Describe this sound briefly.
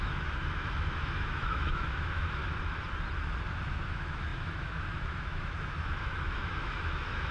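Steady wind rushing over the microphone of a camera flying with a paraglider in open air.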